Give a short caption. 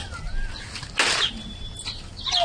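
Leafy stems rustling as leaves are stripped off by hand, with several sharp snaps of the stalks breaking.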